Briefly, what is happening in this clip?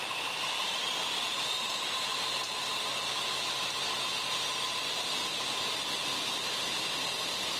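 Fire engine running loud and steady.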